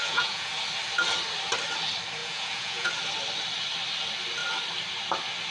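Shredded green papaya sizzling in hot oil as it is stir-fried in a wok, with a metal spatula scraping and clicking against the pan several times.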